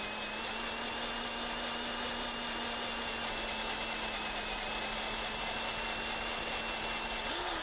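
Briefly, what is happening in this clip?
Cordless drill running as its bit enlarges a broken-stud hole in a cast iron exhaust manifold flange.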